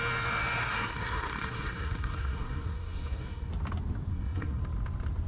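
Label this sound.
polisher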